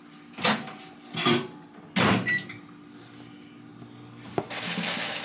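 Spatula working a butter and cake-mix crumble in a stainless steel mixing bowl: three loud strokes against the bowl in the first half, then a softer, hissing scrape near the end.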